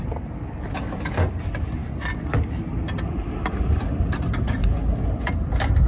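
A metal skimmer scraping and tapping against a large cooking cauldron (kazan) and plates as food is dished out, giving scattered sharp clicks, over a steady low rumble.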